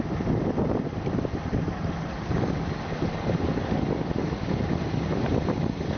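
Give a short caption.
Ferry's engine running with a steady low hum, under gusty wind buffeting the microphone.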